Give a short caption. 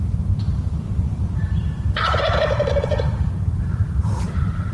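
A run of about seven quick yelping notes.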